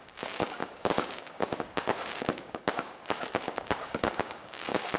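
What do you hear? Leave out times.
Consumer fireworks firing shot after shot.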